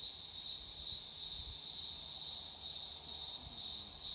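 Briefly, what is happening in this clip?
Insects singing.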